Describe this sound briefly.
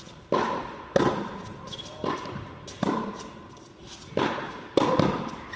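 Tennis rally on an indoor court.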